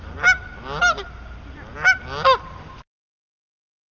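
Goose honking: four short honks in two pairs, over a faint low hum, ending abruptly about three seconds in.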